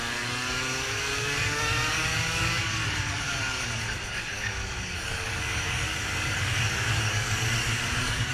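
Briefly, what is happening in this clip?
Several racing kart engines under race load, their pitch rising and falling over and over in overlapping sweeps as the karts accelerate and brake through corners, over a steady low rumble.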